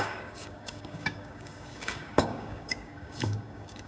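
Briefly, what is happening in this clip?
Utensils clinking against dishes while food is handled: scattered light clicks and a few sharper taps.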